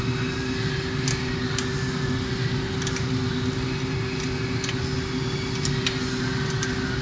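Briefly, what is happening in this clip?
A steady machine hum with a held low tone, with about a dozen small sharp clicks scattered over it as a headlight bulb and its plastic connector are handled and fitted into the headlight housing.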